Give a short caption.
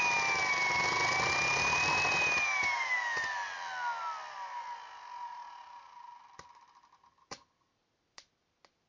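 Overvolted vacuum cleaner universal motor, fed through a variac straight to its brushes, running at very high speed with a loud high whine while its brushes spark heavily; the pitch sags and climbs again as the speed changes.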